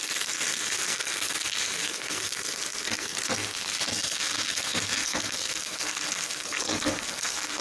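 Oil sizzling steadily around kuzhi paniyaram batter balls frying in the cups of a paniyaram pan, with small crackles and pops throughout.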